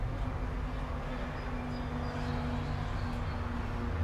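Steady low rumble with a faint steady hum, typical of a car engine idling.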